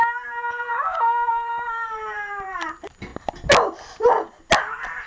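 A long wailing howl held on one slightly wavering note, falling away about three seconds in, followed by a few short breathy bursts and knocks.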